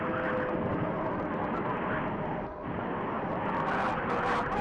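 Loud, heavily amplified hiss and rumble of an old optical film soundtrack, with faint held tones buried in it and two short dips.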